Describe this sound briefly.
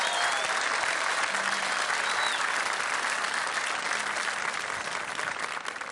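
Studio audience applauding steadily.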